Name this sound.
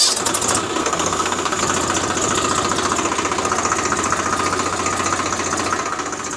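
toy motor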